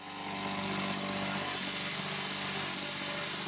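Electric vibrator motor on a concrete brick-making press running with a steady hum. It fades in at the start.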